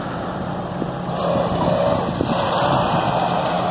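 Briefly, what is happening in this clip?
Radio-controlled PistenBully model snow cat running on its tracks, a steady electric motor whine with clattering treads.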